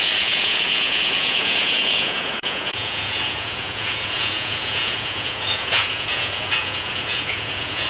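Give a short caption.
Large steam-powered circular sawmill blade ripping through a Chinese elm log: a loud, steady, high hiss of the cut with a faint hum from the spinning blade underneath.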